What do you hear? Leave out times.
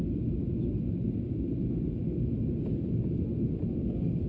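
Steady cabin noise inside a Boeing 737-800 on approach: a constant low rumble of the CFM56 turbofan engines and airflow over the fuselage, even in level throughout.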